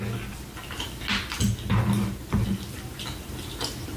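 Close-miked chewing of French fries: wet mouth smacks and a few sharp clicks, most of them between about one and two and a half seconds in.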